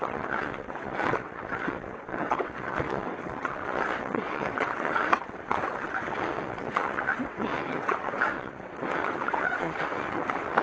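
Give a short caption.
Racing kayak paddle strokes splashing and water rushing and sloshing past a K1 hull, heard up close.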